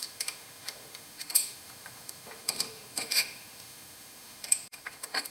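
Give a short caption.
Light metallic clicks and clinks of a wrench on a hex bolt and the cast-iron thread chasing dial as it is bolted to a lathe apron. The clicks come irregularly, and some leave a short metallic ring.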